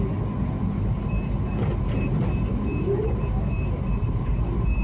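Steady low rumble and hum inside a stopped passenger train, with a rapid run of short high beeps, about three a second, from about a second in until near the end.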